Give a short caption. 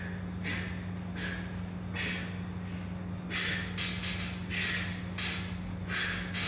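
A man breathing hard from exertion.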